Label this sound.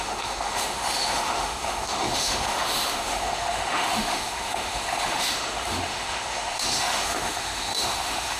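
cooking food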